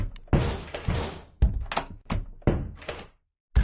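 A quick series of heavy thuds and knocks, a few a second, each ringing briefly, with a short silent break near the end before the next hit.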